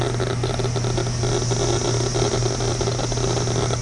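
CD V-700 Geiger counter clicking rapidly as its probe is held over a red Fiestaware plate; the dense run of counts comes from the plate's radioactive uranium glaze. A steady low hum runs underneath.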